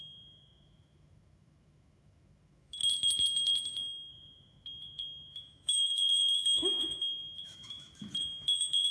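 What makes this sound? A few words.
bell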